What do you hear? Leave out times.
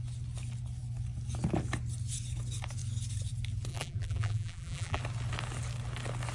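A dry, pressed block of reformed gym chalk being snapped and crushed by hand.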